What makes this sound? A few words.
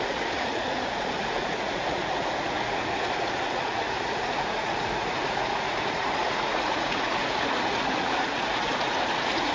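stream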